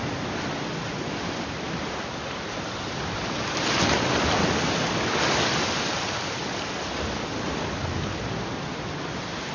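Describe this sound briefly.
High Sea of Japan surf washing in over rocks and draining back, a steady wash that swells into four bigger surges.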